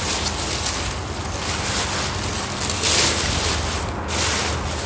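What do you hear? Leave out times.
Black tissue paper crinkling and rustling as it is stuffed into a cardboard box.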